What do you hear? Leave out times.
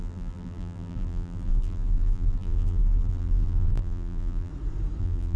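A car driving along a city street, heard from inside the cabin: a steady low rumble of engine and tyres that swells and eases a little.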